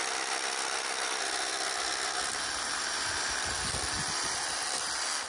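Cordless hammer drill in hammer mode boring into rock with a carbide bit, enlarging an old 3/8-inch bolt hole to half an inch for a new bolt. It makes a steady, harsh drilling noise that stops suddenly near the end.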